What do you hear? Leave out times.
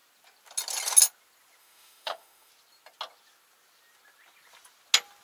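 Hand tools rattling as someone rummages through a metal toolbox of sockets and wrenches.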